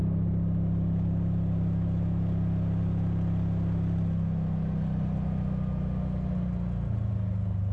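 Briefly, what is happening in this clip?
Kubota RTV utility vehicle's engine running steadily while driving, heard from inside its cab.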